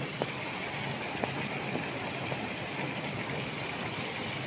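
Heavy rain falling steadily, with water pouring off a roof edge and splashing onto stone pavement, and a few sharper drip taps.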